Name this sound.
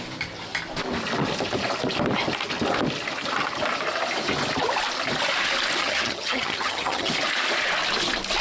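water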